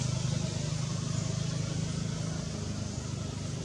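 Steady low rumbling hum that holds unbroken throughout, with a fainter hiss above it.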